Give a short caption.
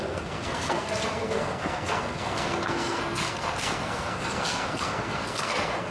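A horse walking while being led.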